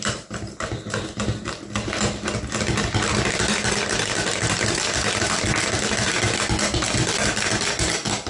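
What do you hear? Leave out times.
Hand wire whisk beating pancake batter in a glass bowl: fast, continuous clicking and tapping of the wires against the glass as the egg whites are mixed in to work out lumps.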